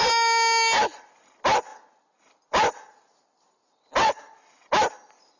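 A dog gives a long, high, steady-pitched cry in two parts, then barks five times, about one bark a second.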